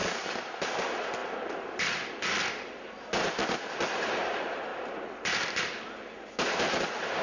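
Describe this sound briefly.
Fireworks firing in rapid succession.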